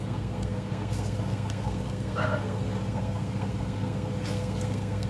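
Potato and onion pakoras sizzling and crackling steadily as they deep-fry in hot mustard oil in a kadhai.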